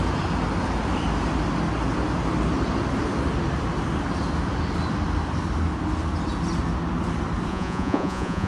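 Steady road traffic noise, mostly a low rumble with no distinct events.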